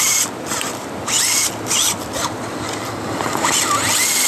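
Ice and snow crunching and scraping in short rasping bursts, four or five times, over a steady lower noise.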